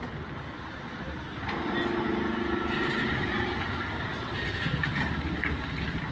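Low steady engine rumble that swells for a couple of seconds about one and a half seconds in, with two faint sharp pops near the end.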